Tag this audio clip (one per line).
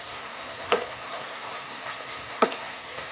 leak
rythm